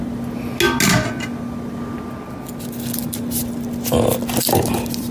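Kitchen handling noises: two sharp knocks a little over half a second in, then a few softer clicks and knocks, over a faint steady hum.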